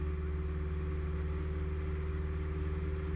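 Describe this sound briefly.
Single-engine light aircraft's engine and propeller running steadily in flight, a loud, even drone heard inside the cabin.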